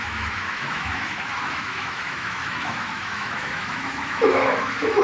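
Shower spray running, a steady hiss of water.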